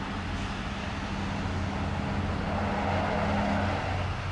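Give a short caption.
A car passing on the street.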